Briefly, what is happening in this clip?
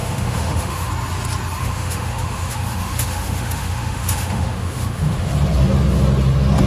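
A motor vehicle engine running steadily.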